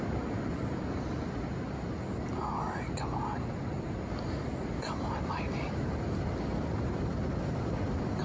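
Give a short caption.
A steady low rumbling outdoor noise with no distinct events.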